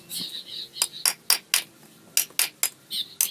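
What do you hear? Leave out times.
A steel trowel striking fired brick in three quick runs of sharp clinks, as the bricklayer knocks and trims bricks. Birds chirp in the background.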